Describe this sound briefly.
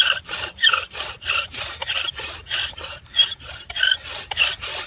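Bow drill friction fire.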